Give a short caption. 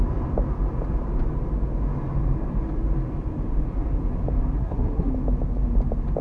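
Low road and engine rumble heard inside a car's cabin as it drives along a street.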